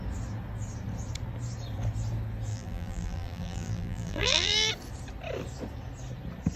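A domestic cat gives one short meow about four seconds in, its pitch rising and then falling.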